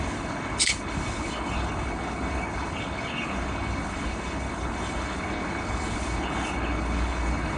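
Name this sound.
folding knife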